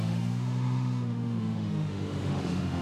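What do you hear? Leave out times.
Several supercar engines running at low revs in slow-moving traffic.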